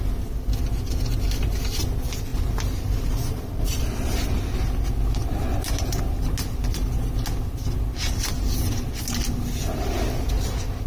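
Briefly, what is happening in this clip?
Trading cards being handled and slid into soft clear plastic sleeves: irregular small rustles, crinkles and clicks of plastic and card, over a low steady hum.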